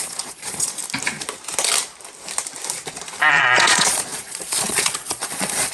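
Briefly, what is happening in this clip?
Tape and paper packaging crinkling and tearing as a taped mailer is pried open by hand.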